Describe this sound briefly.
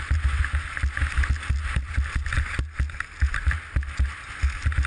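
Downhill mountain bike riding over a rough dirt and rock trail, heard from a helmet-mounted camera: wind buffeting the microphone with a low rumble, tyre hiss, and frequent sharp knocks and rattles as the bike hits bumps and rocks.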